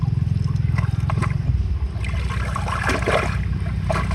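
Water sloshing, dripping and splashing as a cast net is hauled up out of a shallow muddy pond by someone wading in it, over a steady low hum.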